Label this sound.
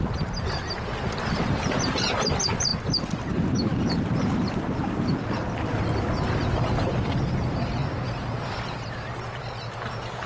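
seabird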